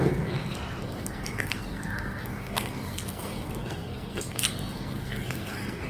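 Close-up eating sounds: fingers squelching as they mix rice with curry on plates, and chewing with wet mouth clicks. A few sharp wet smacks stand out, two close together near the end.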